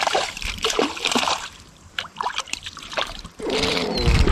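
Water splashing and sloshing in irregular bursts, with a lull about two seconds in.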